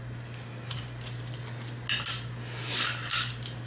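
Stainless steel hard lines clinking and tapping against each other and a metal plate as they are handled: a few short, light metallic clicks, most of them in the second half.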